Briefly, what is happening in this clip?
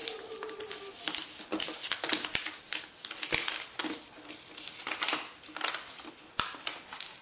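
Paper rustling and crackling in quick, irregular strokes as a sheet is folded by hand into a box and its creases are pressed flat.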